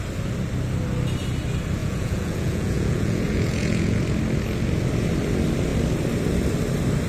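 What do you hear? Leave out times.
Motorcycle being ridden.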